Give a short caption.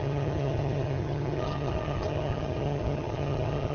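Gehl 4625SX skid steer running steadily at a constant engine speed: a deep, even drone with several steady higher tones over it.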